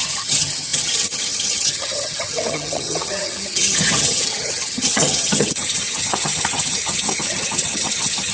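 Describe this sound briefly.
Kitchen faucet running into a stainless steel sink.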